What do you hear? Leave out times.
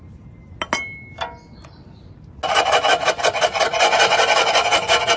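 A socket wrench ratchets rusted bolts loose from a steel saw base in two spells of rapid clicking.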